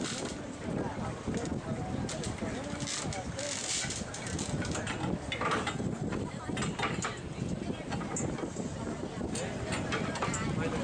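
Indistinct voices of several people talking, over the steady noise of a boat under way.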